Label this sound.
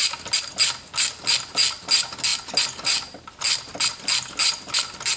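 ratchet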